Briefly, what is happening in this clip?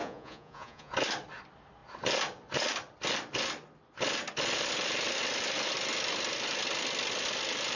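Steel washers and a socket clinking as they are fitted onto a bolt.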